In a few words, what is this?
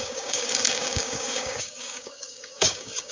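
bees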